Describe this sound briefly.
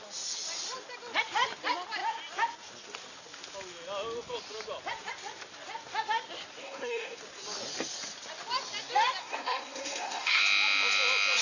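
Background voices of people talking and calling out, too distant to make out, around a ranch-sorting pen.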